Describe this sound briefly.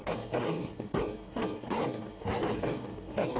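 Aerial fireworks bursting in rapid, near-continuous bangs and crackles.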